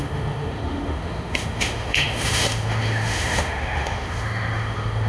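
A single sharp click about two seconds in, with a few fainter clicks just before it, over a steady low rumble.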